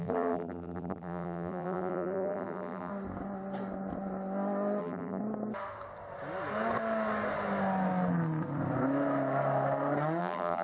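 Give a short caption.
Rally cars driven hard through tight tarmac bends, one after another, engines revving up and down through the gear changes as each car brakes and accelerates out of the corner.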